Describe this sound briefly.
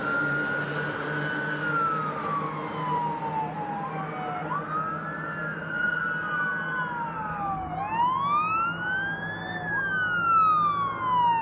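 Fire engine pulling away, its engine revving up.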